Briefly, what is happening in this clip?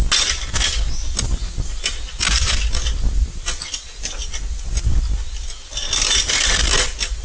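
Heavy wind rumble on the microphone, with crackling rustles and clattering knocks as a person climbs over a gate and runs across dry leaf litter.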